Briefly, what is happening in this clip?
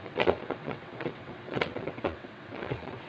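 Clear plastic packaging crinkling and rustling as it is handled and unfolded, with many irregular sharp crackles that come thicker in two stretches.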